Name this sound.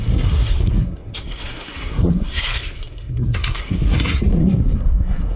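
rake on gravel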